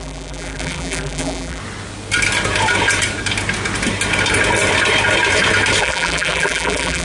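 Plastic rat exercise wheel spinning under a running rat, whirring and rattling with rapid clicks. Faint at first, it gets suddenly louder about two seconds in and drops away just before the end.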